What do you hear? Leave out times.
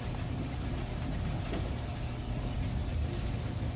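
Knife slicing red seabream on a cutting board, with a few light knocks of the blade on the board, over a steady low hum.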